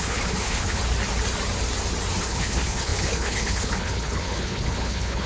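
Steady hiss of a park fountain's falling water, with a low rumble beneath it.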